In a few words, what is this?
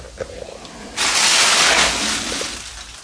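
breathing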